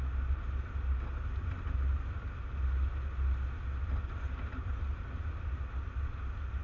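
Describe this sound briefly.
Steady low rumble of a car driving on a wet highway in the rain, heard from inside the cabin.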